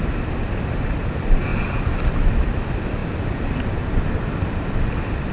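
Steady rush of a shallow trout stream with water sloshing around a wading angler's legs, and a brief louder splash a little over a second in.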